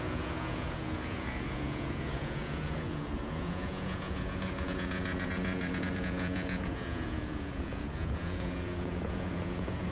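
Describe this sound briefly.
Motorcycle engines passing along the road below.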